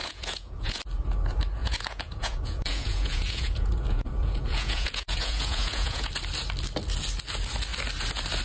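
Plastic packaging crinkling and crackling close up as hands handle a shrink-wrapped DVD box set, then fold and press bubble wrap around it in the second half; the sound breaks off sharply about five seconds in.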